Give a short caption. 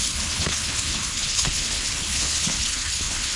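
Steady hiss of rain with a low rumble underneath and scattered light taps.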